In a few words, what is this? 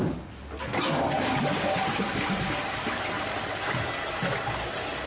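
water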